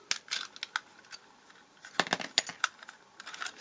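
Screwdriver prying open the snap-fit plastic case of a small DIN rail electricity meter: scattered sharp clicks and scrapes of plastic against plastic and metal, in two short clusters, one in the first second and one a little past the middle.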